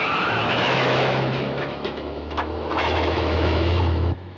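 Citroën 2CV's small air-cooled flat-twin engine running hard as the car speeds along a dusty dirt road, with a dense rushing noise of tyres and road. The sound cuts off abruptly near the end.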